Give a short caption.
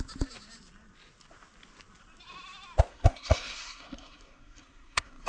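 Goats bleating now and then: three separate wavering bleats.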